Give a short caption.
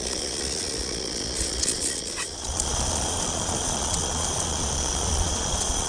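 Cleavers (goosegrass) frying in oil in a non-stick pan over a gas camping stove: a steady low rush with a few faint crackles.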